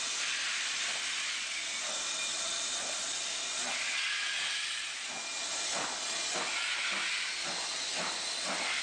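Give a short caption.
Loud, steady hiss of steam escaping from BR Standard 'Britannia' 4-6-2 no. 70013 Oliver Cromwell standing at the platform, venting from its cylinder drain cocks and above the boiler.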